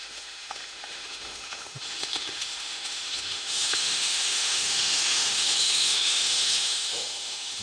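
Large aluminium pot of birds boiling and hissing over a fire. About four seconds in, water poured from a plastic jug into the hot pot sets off a much louder splashing hiss that lasts about three seconds, then falls back.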